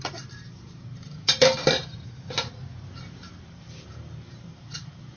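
A few sharp clicks and metallic clinks from handling a metal cooking pot and its lid, the loudest cluster of about three about one and a half seconds in. A low steady hum runs underneath.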